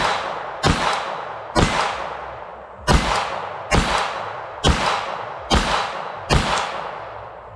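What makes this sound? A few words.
pistol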